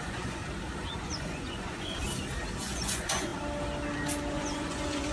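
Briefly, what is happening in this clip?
Distant Maruti Gypsy 4x4 engine running as it drives across soft field ground: a low rumble.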